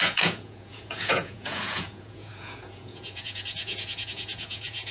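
Two sharp clicks in quick succession, a softer knock and a short hiss. Then, from about three seconds in, quick, even rubbing of something against paper on a stamping platform, about nine strokes a second.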